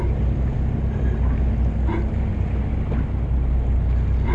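Fishing boat's engine running with a steady low drone, with wind buffeting the microphone. A few brief, faint pitched blips come through above it.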